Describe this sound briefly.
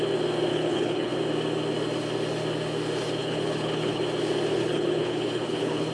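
Singer industrial sewing machine's electric motor running, a steady hum with no stitching rhythm.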